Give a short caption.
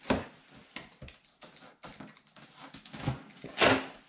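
Large cardboard shipping box being opened by hand: flaps knocking and scraping.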